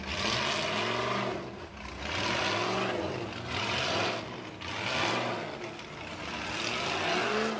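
Unlimited 4400-class rock-racing car's engine revving in repeated short throttle bursts as it crawls over boulders, the pitch rising and falling with each burst.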